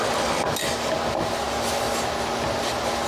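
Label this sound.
clamps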